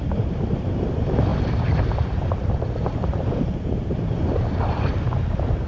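Wind buffeting the microphone of a pole-mounted action camera on a tandem paraglider in flight: a steady low rumble with gusty flutter.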